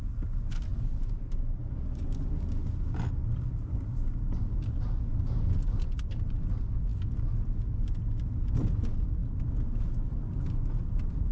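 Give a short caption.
Hyundai Creta's 1.5-litre four-cylinder petrol engine and its tyres on the road, a steady low rumble of the SUV being driven, with scattered light clicks and taps over it.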